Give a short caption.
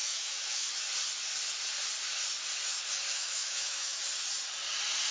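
Handheld angle grinder grinding down the welds on a steel motorcycle exhaust pipe.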